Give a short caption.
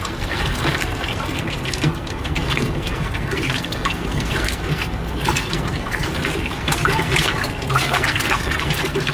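Fisher & Paykel Washsmart top-load washing machine agitating a load in water: irregular sloshing and splashing over a steady low motor hum.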